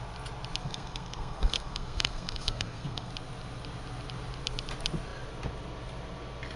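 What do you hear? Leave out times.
Mother cat licking her newborn kitten: irregular soft wet clicks and smacks from her tongue, over a steady low hum in the room.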